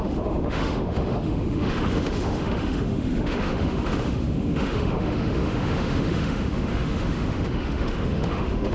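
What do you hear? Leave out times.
Wind rushing over a helmet or chest camera's microphone while a mountain bike rides fast down a dirt trail, with tyre noise underneath.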